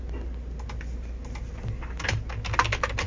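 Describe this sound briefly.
Typing on a computer keyboard: several bursts of rapid key clicks with short pauses between them, over a steady low hum.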